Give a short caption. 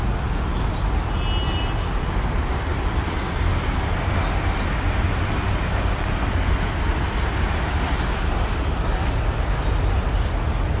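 Outdoor park ambience: a steady low rumble of distant city traffic under a constant high-pitched hum.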